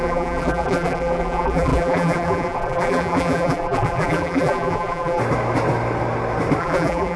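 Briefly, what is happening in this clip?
Freight train hauled by a diesel locomotive running past: dense clatter of wheels over the rail joints over a low engine drone.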